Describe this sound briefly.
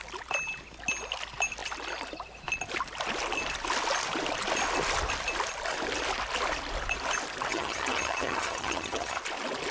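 Wading through a shallow river.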